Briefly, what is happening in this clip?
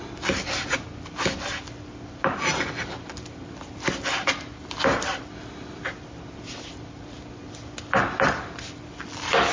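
A kitchen knife chopping boiled eggplant on a wooden cutting board.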